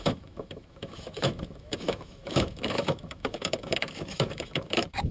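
Irregular clicks, knocks and clatter of gear being handled on a sit-on-top fishing kayak, with a low rumble building near the end that cuts off abruptly.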